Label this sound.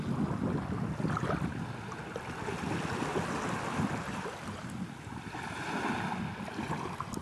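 waves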